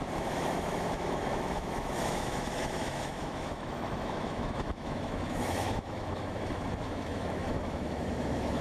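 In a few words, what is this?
car engine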